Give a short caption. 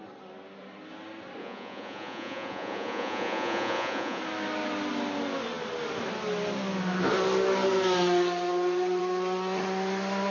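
Race car engine at full throttle, revving up through the gears with sharp drops in pitch at each upshift, the note swelling loudly as the car comes past.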